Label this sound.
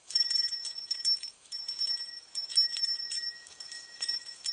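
bell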